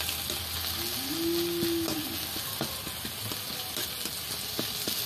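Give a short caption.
Sliced onions and garlic cloves sizzling in hot oil in a metal kadai, stirred with a flat metal spatula that scrapes and clicks against the pan.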